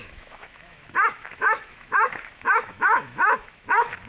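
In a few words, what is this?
dog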